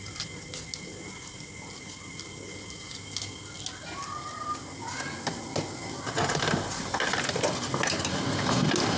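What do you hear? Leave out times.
Hands handling wires and small plastic connectors while fitting a refrigerator's defrost bimetal thermostat and thermal fuse.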